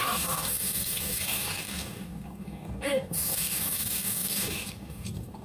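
Kitchen tap running in two spells of about two seconds each, turned on and off, with a few faint vocal sounds between.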